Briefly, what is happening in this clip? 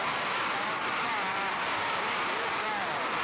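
Crowd at an indoor basketball game: a loud, steady din of many voices shouting and cheering.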